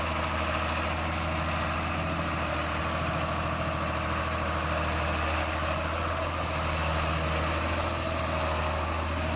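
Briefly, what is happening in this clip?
Diesel engine of a John Deere rubber-tracked tractor running steadily.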